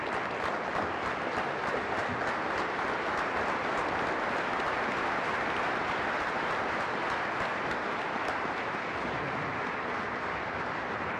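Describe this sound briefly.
Audience applauding.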